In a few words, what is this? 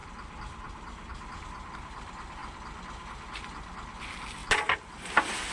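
tipper truck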